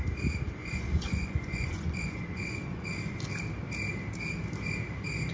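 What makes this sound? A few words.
cricket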